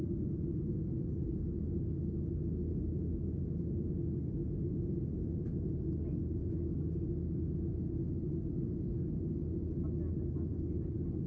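Steady low roar inside the cabin of a Boeing 737-800, from its CFM56 engines and the airflow, at an even, loud level. Faint voices come through it now and then.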